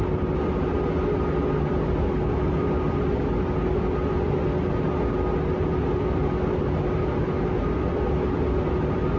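Ventilation fan running steadily: an even rushing drone with a constant hum through it, typical of a paint booth's exhaust fan.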